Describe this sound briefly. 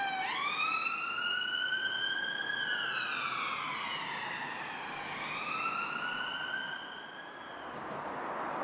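Road traffic noise.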